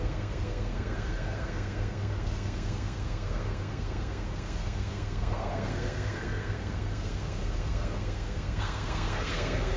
Sachsenhausen-Nord, Frankfurt am Main, Deutschland - Frankfurt, museum office
At the office of the museum. The silence of the working space with door sounds, distant phone signals, foot steps and conversations.
soundmap d - social ambiences and topographic field recordings